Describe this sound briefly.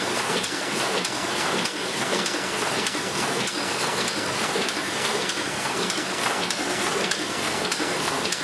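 Romayor 314 sheet-fed offset printing press running: a loud, steady, dense mechanical clatter with a fast, even rhythm.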